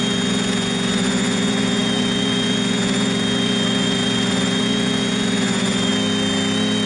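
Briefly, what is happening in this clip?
A drone's electric motors and propellers whining steadily, heard from the onboard camera.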